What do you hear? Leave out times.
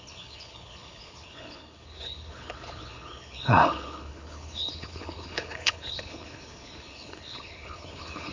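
Woodland birds chirping and singing, many short high calls throughout.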